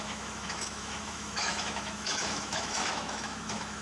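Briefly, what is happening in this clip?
Hydraulic excavator's diesel engine running steadily.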